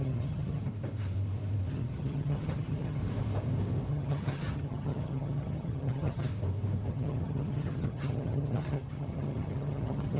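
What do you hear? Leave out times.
Passenger train running along the track: a steady low rumble.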